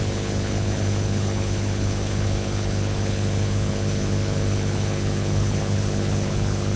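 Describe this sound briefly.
Steady electrical mains hum with a stack of overtones over constant hiss, unchanging throughout. It is the blank sound track of a silent film transfer.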